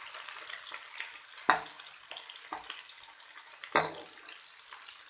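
Sliced onions sizzling in hot oil in a steel karahi, a steady hiss, while a metal slotted spoon stirs them and knocks against the pan, sharpest about one and a half seconds in and again about three and a half seconds in. The onions are at the start of frying, meant only to go light brown.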